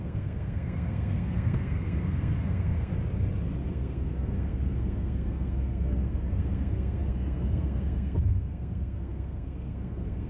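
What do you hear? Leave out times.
Steady low rumble of a car driving at highway speed, tyre, road and engine noise heard inside the cabin, with a few soft thumps.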